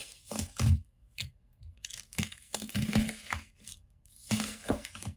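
A knife chopping through wax-coated melamine sponge soaked with slime, the hard coating breaking with crisp, crackling crunches in repeated bursts with brief pauses, the longest run in the middle. Picked up by a phone's built-in microphone.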